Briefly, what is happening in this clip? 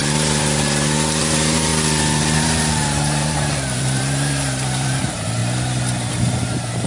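Riding rice transplanter's engine running steadily.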